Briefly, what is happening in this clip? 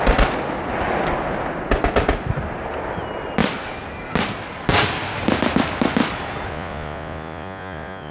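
Aerial firework shells bursting in a large display.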